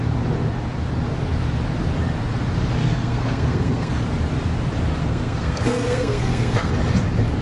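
A loud, steady hiss of heavy thunderstorm rain, with a low hum underneath.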